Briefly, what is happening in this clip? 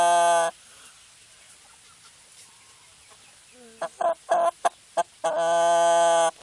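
White hen clucking.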